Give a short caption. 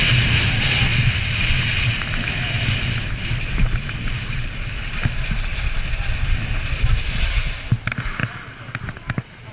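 Skis sliding on packed snow make a steady hiss, with wind rumbling on the camera's microphone.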